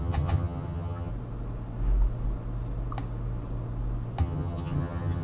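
A few faint computer mouse clicks: a close pair under half a second in, then single clicks later, over a low steady hum.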